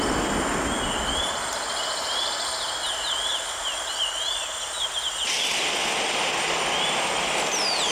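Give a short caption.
Nature ambience.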